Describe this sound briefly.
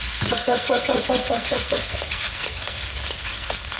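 Prawns and masala stir-frying in a wok: a soft sizzle with the spatula clicking and scraping against the pan.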